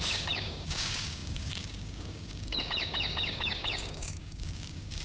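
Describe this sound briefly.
Birds chirping outdoors in two quick trains of short, repeated high notes, over soft swells of noise.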